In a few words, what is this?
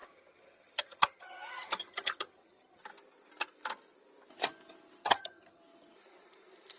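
scroll saw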